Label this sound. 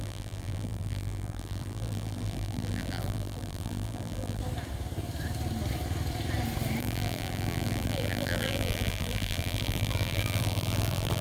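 vehicle engine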